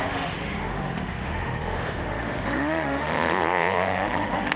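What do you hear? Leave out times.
Motocross bike engine ridden hard, its pitch rising and falling again and again as the throttle is opened and eased off through the track's sections, heard loud and close from the rider's helmet camera.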